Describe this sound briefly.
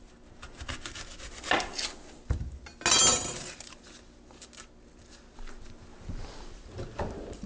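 Chef's knife cutting the tip off an onion on a wooden cutting board.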